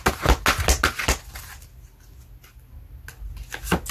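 Stiff oracle card deck being shuffled by hand: a rapid run of card snaps that stops about one and a half seconds in. A few single card clicks follow near the end as a card is drawn.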